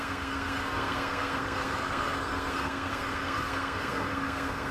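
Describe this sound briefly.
Jet ski engine running at a steady speed, one constant droning tone that holds its pitch, over a steady rushing noise.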